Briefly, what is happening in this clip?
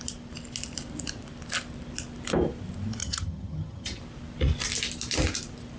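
Small plastic condiment packet crinkling and being picked and torn at by fingers, close to the microphone: scattered sharp crackles and clicks.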